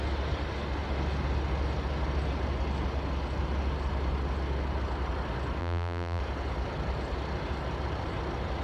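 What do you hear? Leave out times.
Class 295 diesel-hydraulic shunting locomotive running light.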